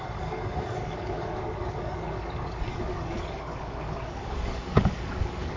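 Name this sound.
sink drain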